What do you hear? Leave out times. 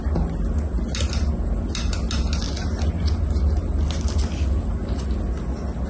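Metal snips and scissors cutting through a thick, discoloured toenail: quiet, sharp snips and crackles in several short clusters, over a low steady hum.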